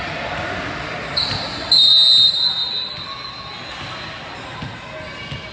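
Referee's whistle: a short blast about one and a half seconds in, then a louder, longer blast that trails off. Basketballs thud on the court floor under it.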